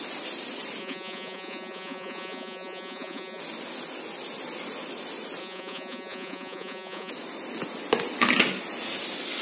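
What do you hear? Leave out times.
Oil sizzling steadily in a frying pan of onion and moong dal, a constant hiss.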